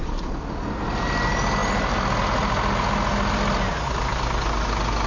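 Hino 500 Series truck's diesel engine running steadily at idle just after being started, with a faint thin whine climbing in pitch about a second in.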